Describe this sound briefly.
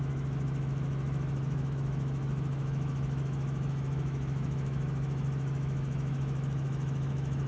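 Helicopter in flight, heard from inside the cabin: the engine and rotors make a loud, steady drone with a strong deep hum that does not change.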